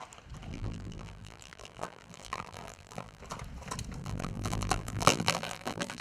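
Horse's hooves and a person's footsteps crunching on gravel as the horse is led at a walk, with a sharp knock about four and a half seconds in followed by a short low-pitched sound.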